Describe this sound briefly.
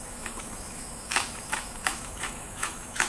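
Close-miked eating sounds: a person chewing fish and rice.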